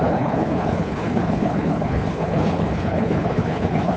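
Tour boat's engine running steadily under an even wash of water and wind noise as the boat moves along the shore.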